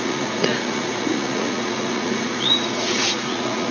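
Steady low hum of room tone, with a faint tick about half a second in, a short high chirp late on, and a brief soft hiss just after it.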